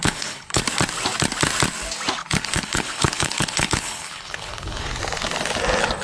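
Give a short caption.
Airsoft rifles firing strings of shots as sharp, rapid clicks.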